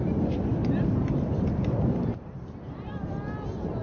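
Low rumble of wind on the microphone at an outdoor lacrosse field, with scattered sharp clicks and faint voices. About two and a half seconds in, the sound cuts abruptly to a quieter background with distant voices.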